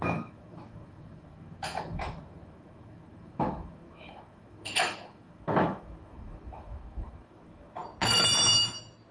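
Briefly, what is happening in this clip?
Steel spanners clinking and knocking against the motorcycle's front axle nut and fork in short, irregular clinks, as the front wheel is undone.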